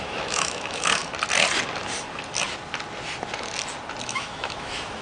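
Soft, irregular scrubbing and wiping strokes on the fabric skin of an ultralight's wing being cleaned with household degreaser, about one or two strokes a second.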